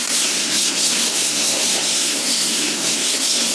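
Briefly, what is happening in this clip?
Chalkboard being wiped clean by hand, a hissing rub in quick repeated back-and-forth strokes across the board.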